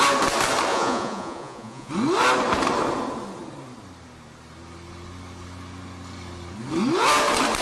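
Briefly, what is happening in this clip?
Lamborghini Aventador LP750-4 SV's 6.5-litre V12, fitted with an Fi Exhaust valvetronic system, being blipped in sharp free revs. It gives three quick revs with the exhaust valves closed, each falling back.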